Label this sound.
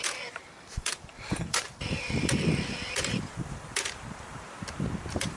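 chainsaw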